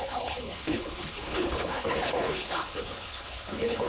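Handling of a large plastic water bottle, with short crackles and water sloshing as a man drinks from it. Voices are faint in the background.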